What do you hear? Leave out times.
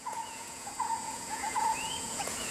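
Birdsong ambience.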